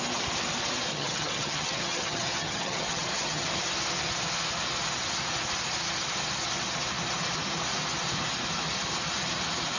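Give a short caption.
A small tractor's engine running steadily, driving a PTO-mounted corn sheller, with the dense rattle and hiss of cobs being shelled as corn is fed into the hopper.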